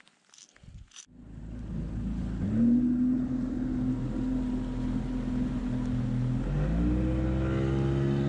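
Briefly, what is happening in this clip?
Bass boat's outboard motor running at speed over the water, with wind and hull rush.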